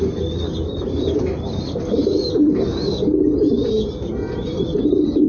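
Several domestic pigeons cooing at once, their coos overlapping without a break, with thin high chirping above them.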